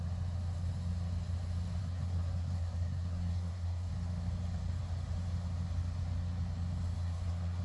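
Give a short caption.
Combine harvester's diesel engine running steadily while it unloads shelled corn into a grain cart: an even low drone with a faint regular pulse, unchanging throughout.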